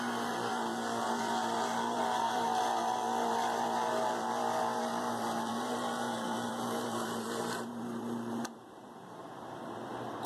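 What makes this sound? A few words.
wood lathe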